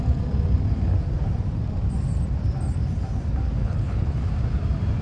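Steady low rumble of motorcycle engines running in the street.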